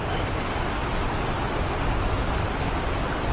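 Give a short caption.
Kamo River water flowing, a steady, even rushing with a strong low rumble underneath.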